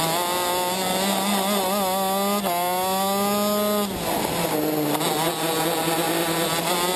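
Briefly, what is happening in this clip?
Shifter kart's 125cc two-stroke engine at race pace, heard onboard: its pitch climbs steeply again and again, dropping sharply at each gear change and falling away more slowly between runs before climbing again.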